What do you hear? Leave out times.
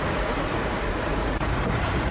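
Gas stove burner knob turned with a loud click.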